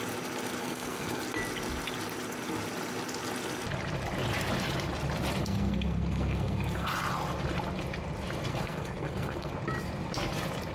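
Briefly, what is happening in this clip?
Thick mutton curry simmering in a stainless steel pan while a wooden spoon stirs it.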